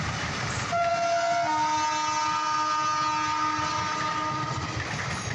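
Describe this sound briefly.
An Indian Railways WAG-5P electric locomotive hauling a passenger train past.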